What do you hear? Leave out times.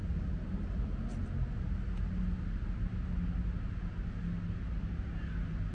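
Steady low rumble of city road traffic, a continuous urban background with no single vehicle standing out.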